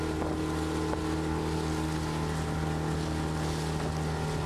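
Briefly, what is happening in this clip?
Outboard motor of a panga, an inflatable dinghy, running at a steady pitch, heard from aboard.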